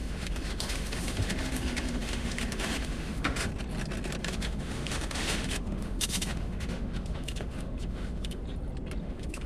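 Close-up crunching and chewing of tortilla chips, with scattered short crackles, over a low steady hum.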